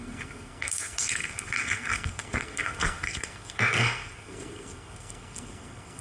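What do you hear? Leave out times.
A pen tip scraping and breaking up pressed eyeshadow in a plastic palette, in bursts of rapid scratchy clicks.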